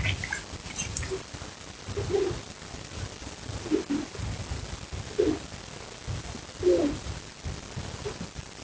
Soundscapes > Indoors
Little recording i made with my girl, good for cuckold games and themes. Simulating having sex up stairs, audio boosted. I missed a little in the heat of battle.